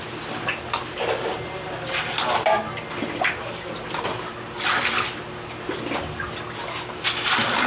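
Liquid ingredients poured and splashed into flour in a steel dough-mixer trough, in irregular short swishes, with a few sharp clinks of the container, the loudest about a third of the way in.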